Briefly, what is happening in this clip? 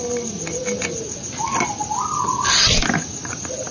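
Steady, high-pitched insect trilling.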